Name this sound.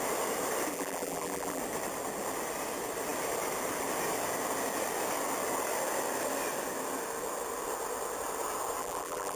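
train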